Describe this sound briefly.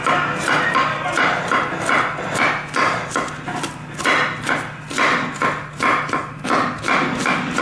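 Chef's knife mincing garlic cloves on a wooden cutting board.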